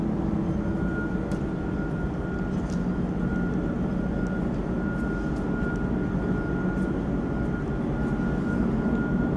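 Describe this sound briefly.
Metrolink commuter train rolling slowly past at close range, with a steady low diesel rumble and wheel noise. A high steady tone sounds through much of it, pulsing like a warning beep in the later part.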